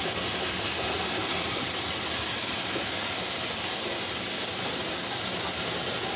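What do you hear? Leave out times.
GWR Castle class 4-6-0 steam locomotive 5029 Nunney Castle running through at speed with its train of coaches: a steady rushing steam hiss that grows slowly louder as it approaches and the coaches roll past.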